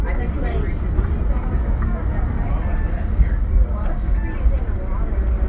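Steady low rumble of a moving vehicle heard from inside, with indistinct voices talking over it.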